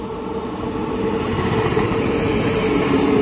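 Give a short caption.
NS double-deck electric train passing along the platform, its wheels running on the rails with a steady hum.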